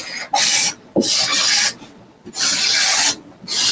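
Black marker drawing on paper: about five short scratchy strokes, one after another, with brief pauses between them as rabbit ears are sketched.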